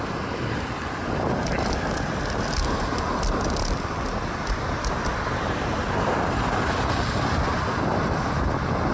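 Steady wind rumble on the microphone of a fixed-gear bicycle riding along a road, over a constant hiss of road and traffic noise.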